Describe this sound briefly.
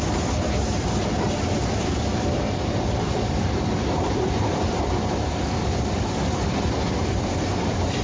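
Kawasaki C151 MRT train with permanent-magnet synchronous traction motors running along the line, heard from inside the car: a steady rumble of wheels on rail with a faint, even motor whine.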